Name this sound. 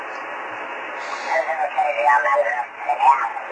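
radio receiver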